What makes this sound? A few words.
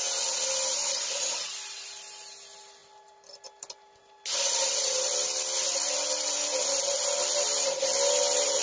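drill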